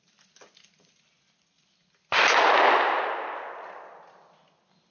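A single gunshot with an echo that dies away over about two seconds, a little over two seconds in. A few faint clicks of the flintlock rifle being handled come before it.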